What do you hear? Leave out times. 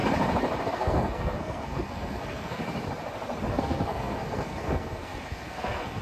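Express passenger train's coaches passing close by at speed, the wheels beating over the rail joints in a steady clatter.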